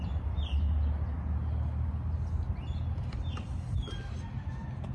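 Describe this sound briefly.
Outdoor ambience of wind rumbling on the microphone and walking footsteps.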